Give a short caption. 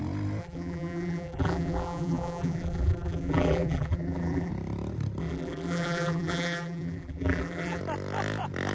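Dirt bike engines revving, rising and falling in pitch again and again as they are ridden through deep mud, with scattered sharp knocks.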